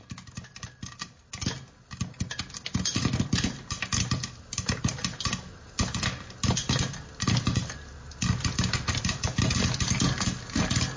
Sound effects > Natural elements and explosions
Percusion maiz cancha en coccion Lima Peru
Cooking corn. Made from large, dried corn kernels that pop slightly when toasted in a pan without losing their shape. It's the essential sidekick for classic ceviches, chicha drinks, and even grandma's spicy stews. Peruvian cancha corn is the iconic toasted and crunchy corn, a legacy from pre-Hispanic times.
FOOD, recording, PERCUSIVE, field, peru, CORN, lima